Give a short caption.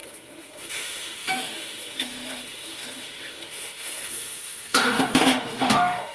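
Brinjal slices sizzling as they shallow-fry on an iron tawa, with a metal spatula clinking and scraping on the pan as the slices are turned.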